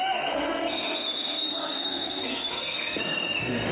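A woman speaking into a handheld microphone, her voice amplified over a PA system.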